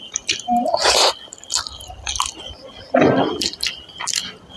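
Chewing of a mouthful of chicken curry and rice, with scattered short, sharp mouth clicks.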